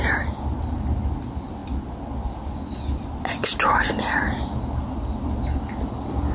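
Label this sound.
human voice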